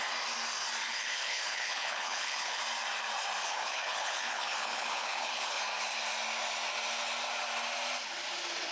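Light pro stock pulling tractor's diesel engine running flat out under full load as it drags the weight sled, a loud, steady rushing roar with a steady low tone under it. The engine cuts off about eight seconds in as the run ends.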